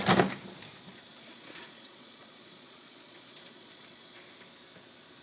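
A brief scrape or rub in the first half second as a hand brushes the thick ice built up in the freezer compartment, then a faint steady hiss with a few small ticks.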